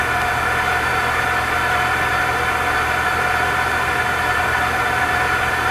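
Steady mechanical hum of a running machine, with a constant whine on top and no change throughout.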